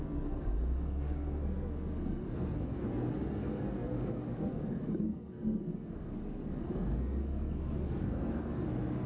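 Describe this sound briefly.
MAN 12.240 single-deck bus with ZF automatic gearbox, heard from inside the rear of the passenger saloon while driving.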